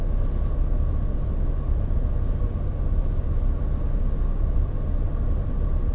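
Steady low hum inside a car's cabin, with a faint high tone over it.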